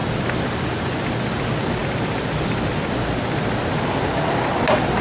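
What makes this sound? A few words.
clicks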